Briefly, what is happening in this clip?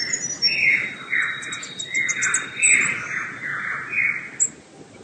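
Several wild birds calling and singing in the dawn chorus.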